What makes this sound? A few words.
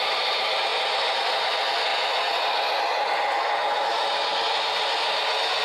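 model train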